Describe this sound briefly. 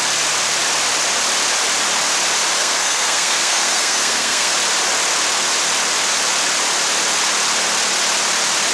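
Beechcraft Musketeer's piston engine and propeller running steadily on the ground with the cowling off, a loud even rush over a low engine hum. It is a post-maintenance ground run to check the repaired starter and vacuum pump and to charge the battery.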